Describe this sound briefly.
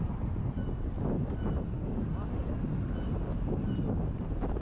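Wind buffeting the microphone of a handlebar camera on a moving electric bike: a loud, steady rumble.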